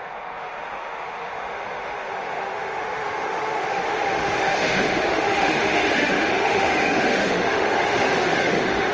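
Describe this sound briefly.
ЭП2Д electric multiple unit passing close by at speed, with the steady rolling noise of its wheels on the rails.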